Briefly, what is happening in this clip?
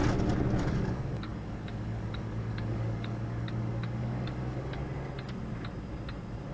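Truck engine drone heard from inside the cab.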